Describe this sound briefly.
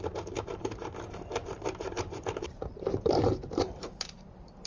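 Light rapid clicks, scrapes and rattles of a large electrolytic can capacitor being worked loose from its metal mounting clamp and lifted out of a power-supply chassis.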